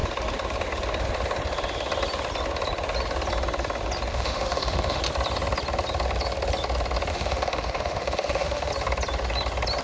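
Steady rumble and hum of travelling fast along an asphalt path, with wind buffeting the microphone. Short high chirps come through in the middle and again near the end.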